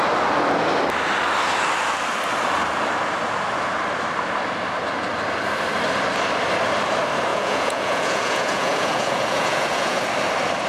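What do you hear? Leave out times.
Scania R500's V8 diesel engine running loud as the truck drives past.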